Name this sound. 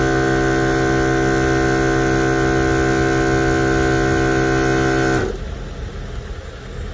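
hum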